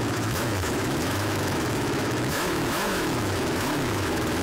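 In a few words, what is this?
engine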